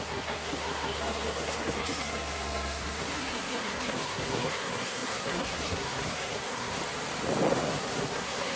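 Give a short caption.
Bulldozer diesel engine running steadily under work.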